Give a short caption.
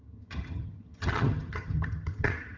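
A series of irregular knocks and thuds, about a dozen, some dull and heavy, some sharper, from tools and parts being handled during hands-on work on a truck.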